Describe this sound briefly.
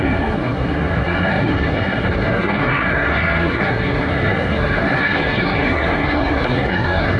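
Twin Pratt & Whitney Canada JT15D turbofans of a 1980 Cessna Citation II at takeoff power through the takeoff roll and climb-out.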